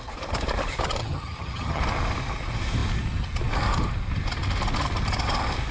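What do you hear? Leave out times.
Downhill mountain bike rolling over rock and dirt: a steady rush of tyre and trail noise with the chain and frame rattling and frequent knocks from impacts.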